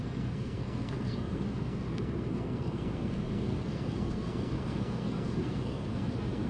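Steady low engine drone, unchanging in pitch and loudness.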